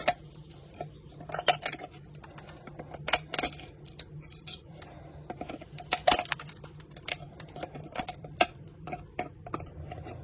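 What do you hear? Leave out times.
Needle-nose pliers breaking stiff white PETG 3D-print support material off a printed part: irregular sharp plastic clicks and cracks, often several in quick succession.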